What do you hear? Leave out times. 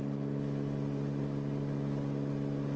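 Titan Tornado Super Stretch light aircraft's engine and propeller droning steadily, heard from inside the cockpit.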